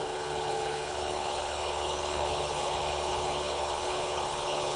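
Several battery-powered tire inflators and an 18V Ryobi cordless air compressor running at the same time, a steady motor-and-pump drone made of several overlapping tones. The compressor is filling its tank.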